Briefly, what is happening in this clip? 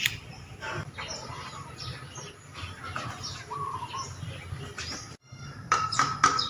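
Scattered short bird chirps over a faint, steady low outdoor hum.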